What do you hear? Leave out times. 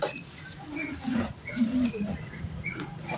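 Plastic wrap crinkling and cardboard packaging rustling as an air fryer is pulled out of its box.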